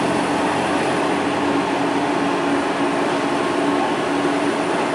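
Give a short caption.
Diesel engine of a Scania heavy tractor unit pulling a loaded lowboy trailer up a steep hairpin, running steadily under load.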